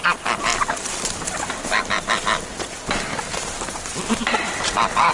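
Domestic geese honking in short, repeated runs of calls: a few at the start, another run about two seconds in, and more near the end.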